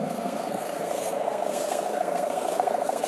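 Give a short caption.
Sowangan kite hummers droning in the wind: a steady buzzing tone with a fast flutter that holds on without a break.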